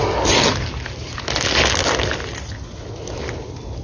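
Dry rustling and crunching from hands picking nuts out of dry leaf litter on the ground, in a few short bursts, then quieter.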